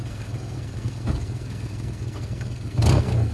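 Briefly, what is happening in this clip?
Suzuki Swift engine idling steadily.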